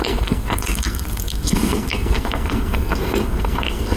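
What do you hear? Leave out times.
A person eating close to the microphone: chewing and biting with many small wet clicks.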